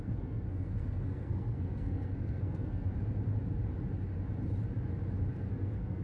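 Steady low rumble of a car driving on a highway, heard from inside the cabin: engine and tyre-on-road noise with no sudden changes.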